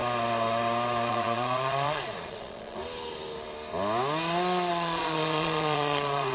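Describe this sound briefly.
Chainsaw engine revved up and down a few times.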